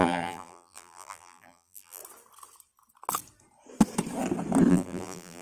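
Handling noise: cloth rustling and light knocks close to the microphone. There is a short burst just after the start, a few faint clicks, then a longer jumble of rustling and clicks in the last two seconds.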